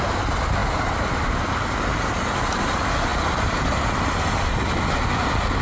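Small sea waves breaking and washing up a sandy beach in a steady surf hiss, with a low wind rumble on the microphone.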